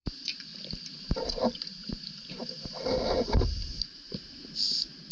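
Underwater sound on a rebreather dive: a steady high hiss with scattered clicks and knocks, a low rumble about three seconds in, and a short hissing burst near the end.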